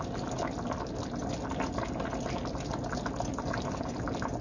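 Pot of beef stew bubbling gently on the stove, with many small irregular pops and ticks over a steady low hiss.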